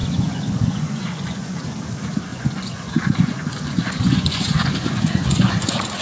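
Horse's hooves cantering on a sand arena: faint, dull thuds that grow louder over the last few seconds as the horse comes closer.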